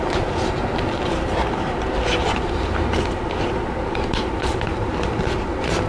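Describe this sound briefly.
Irregular clicks and light knocks of a laptop screen assembly being handled, its metal hinges and lid edge tapping against each other and the work mat, with a few sharper clicks standing out.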